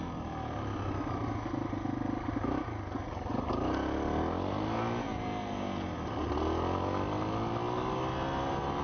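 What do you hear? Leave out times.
Yamaha TT-R230 dirt bike's single-cylinder four-stroke engine, heard from the rider's helmet camera.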